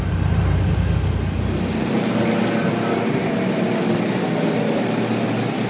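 Steady machine noise with a heavy low rumble that cuts off abruptly about two seconds in, leaving a steady, thinner noise.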